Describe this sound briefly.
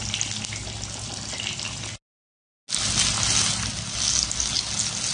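Eggplant slices shallow-frying in oil in a pan: a steady crackling sizzle.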